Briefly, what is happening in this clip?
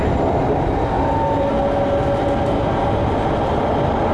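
Interior noise of an SMRT C151 metro train under way: a steady rumble of wheels on rail.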